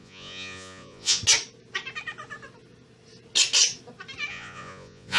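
A cat meowing and yowling over and over: pitched, arching calls broken by three short, loud, harsh cries.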